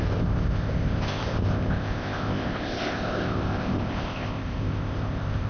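Bow wave rushing and splashing along a sailboat's hull while under motor, with the boat's engine droning steadily underneath and wind buffeting the microphone.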